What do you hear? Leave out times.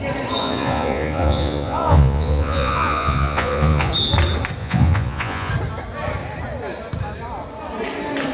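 A basketball dribbled and bouncing on a hardwood gym floor, with players and spectators calling out over it, echoing in the gym.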